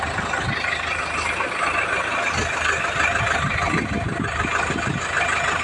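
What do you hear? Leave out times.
Indo Farm tractor's diesel engine running steadily while its front loader boom is raised high.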